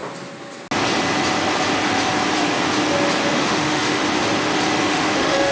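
Narrow-web flexographic label press, a Mark Andy 2200, running with a steady mechanical whir and a faint hum of tones. The sound jumps suddenly louder about a second in and stays steady after.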